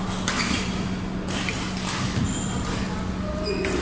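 Badminton rally in a sports hall: several sharp racket hits on the shuttlecock, the loudest near the end, with short squeaks of court shoes on the floor between them. A steady low hum runs underneath.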